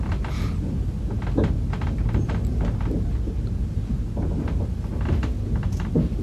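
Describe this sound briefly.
Train carriage running along the track, heard from inside: a steady low rumble with irregular knocks and rattles.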